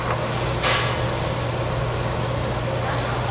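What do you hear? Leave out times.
Meat sizzling on a tabletop barbecue grill over the steady hum of an overhead exhaust hood.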